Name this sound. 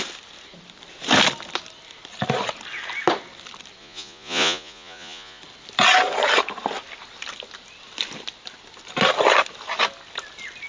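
knocks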